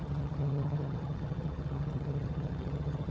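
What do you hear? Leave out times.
Vespa GTS 300 scooter's single-cylinder four-stroke engine running while riding in city traffic, with road and wind noise.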